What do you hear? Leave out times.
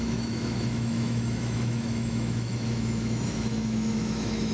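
Cabin noise of a Boeing 717 on final approach: a steady roar of airflow and the tail-mounted Rolls-Royce BR715 turbofans with a low hum.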